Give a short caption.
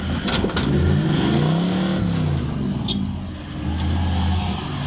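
Toyota 76 Series LandCruiser engine labouring as it crawls through deep ruts off-road, revs rising and falling with the throttle.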